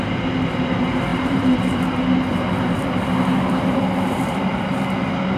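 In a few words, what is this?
freight train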